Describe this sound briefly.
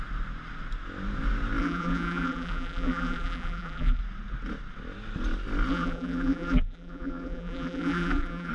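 KTM EXC 350 four-stroke single-cylinder dirt bike engine at race pace, its note rising and falling again and again as the throttle is worked through the gears, over a steady rushing noise.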